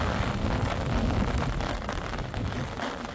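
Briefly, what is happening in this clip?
Heavy rain falling steadily, with a dense patter of drops striking a surface.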